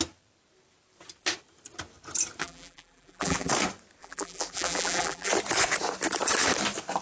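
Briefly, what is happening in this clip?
Rustling and clicking handling noise.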